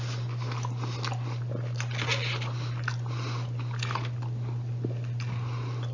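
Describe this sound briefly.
A person chewing a mouthful of pizza, with soft, irregular wet clicks and crunches, over a steady low hum.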